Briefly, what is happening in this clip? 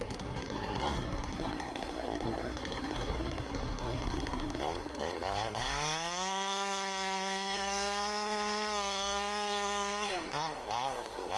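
Stihl 200T top-handle two-stroke chainsaw cutting into cottonwood limbs at full throttle.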